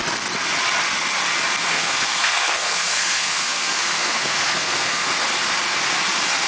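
Toy electric train running along tinplate three-rail track close to the microphone: a steady rushing noise of motor, gears and wheels on the rails.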